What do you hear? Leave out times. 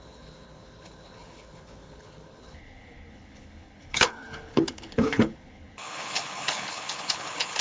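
Mechanical work noise under a truck.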